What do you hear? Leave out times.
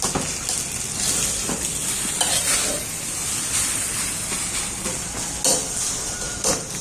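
Fried rice sizzling in a metal pan as it is stirred and turned with a metal utensil.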